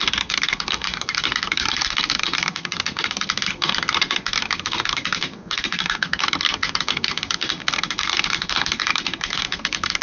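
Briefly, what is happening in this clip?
Typing on a custom Idobao ID80 Crystal mechanical keyboard with Divinikey Oni linear switches, a polycarbonate plate, PE foam and Drop DCX ABS keycaps: a dense stream of keystroke clacks. It starts just after a brief silence.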